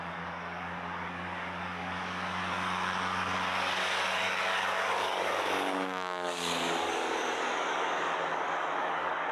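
1954 Cessna 170B's IO-370 engine and propeller at high power on a grass-strip takeoff run. It grows louder as the plane comes toward the microphone, then drops sharply in pitch as it passes about five and a half seconds in.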